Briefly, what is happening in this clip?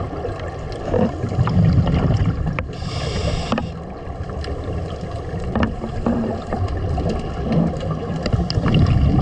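A scuba diver breathing through a regulator underwater.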